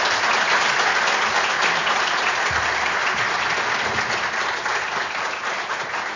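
Audience applause, a dense clatter of many hands clapping that slowly fades.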